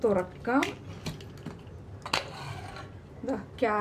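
Hawkins hard-anodised pressure cooker being opened: its metal lid clicks against the body, then scrapes briefly against the rim as it is worked free and lifted out.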